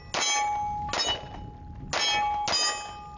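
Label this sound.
pistol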